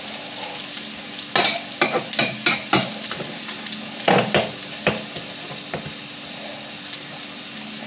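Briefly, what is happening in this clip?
Potato and egg omelette (tortilla de patatas) frying in a little olive oil in a non-stick frying pan, with a soft steady sizzle. A slotted metal skimmer scrapes and taps against the pan and the pan is moved on the gas burner, giving scattered clicks and knocks in clusters.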